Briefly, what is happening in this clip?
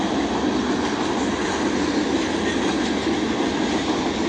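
Mixed freight train's tank cars and hoppers rolling past: a steady noise of steel wheels on rail.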